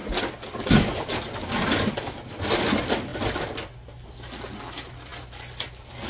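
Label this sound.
handling objects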